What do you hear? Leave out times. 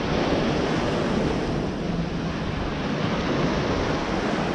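Small ocean waves breaking and washing up a sandy beach.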